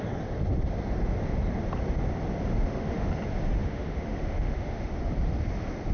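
Surf washing over sea rocks, with wind buffeting the microphone in gusts.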